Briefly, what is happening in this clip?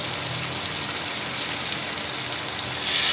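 Marinated fish pieces frying in hot mustard oil, a steady sizzle.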